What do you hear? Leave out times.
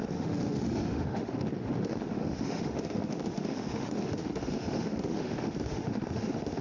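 Many fireworks going off at once: a dense, unbroken crackle of overlapping bangs and pops at a steady loud level, with no pause.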